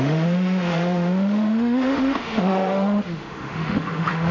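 Group B rally car engine accelerating hard, its pitch climbing steadily for about two seconds, then dropping at a gearchange and holding at steady revs, briefly easing off near the middle before picking up again.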